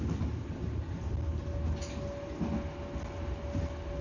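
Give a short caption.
Berlin U-Bahn F79.2 train heard from inside the carriage while running along the line: a steady low rumble of wheels on rail with a few clicks from the track.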